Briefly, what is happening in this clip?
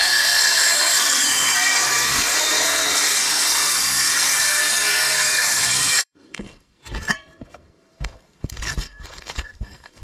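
Angle grinder cutting a kerf into the brick chimney's mortar joint, a loud high whine whose pitch dips and recovers as the blade loads in the mortar.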